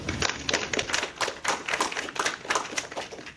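A small audience applauding, the separate hand claps distinct, dying away near the end.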